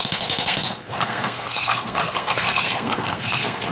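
A rapid run of light, sharp clicks for about the first second, then quieter steady background noise.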